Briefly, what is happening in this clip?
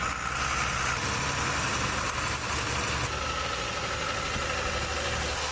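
Turbocharged diesel engine of a heavy 8x8 bridge-laying truck running steadily with a deep hum, its sound changing abruptly several times.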